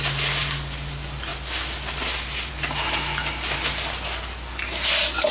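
Soft rustling of a paper towel wiped along a rubber spatula over a low steady hum, then a sharp clatter with a brief ring near the end as the utensil is set down.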